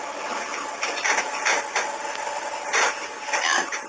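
A faint steady hiss, then about five brief, sharp clicks spread over the last three seconds, two of them close together near the end.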